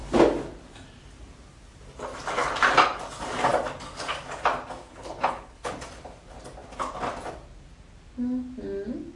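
Watercolour paint tubes being rummaged through: a knock, then a run of small clatters and scrapes as tubes are picked up and turned over, with a brief hummed murmur near the end.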